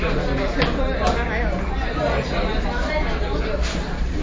McDonald's, Chiayi - High school students in dialogue
at McDonald's, High school students in dialogue, Sony PCM D50 + Soundman OKM II